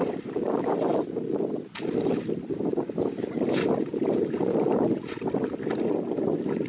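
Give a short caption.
Pond water sloshing and splashing as people wade through it waist-deep and move a basket and a plastic bucket in it, swelling and dipping unevenly, with a few sharp knocks along the way.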